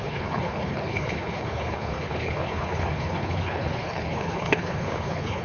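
Steady low background rumble, with a few faint ticks and one sharp click about four and a half seconds in.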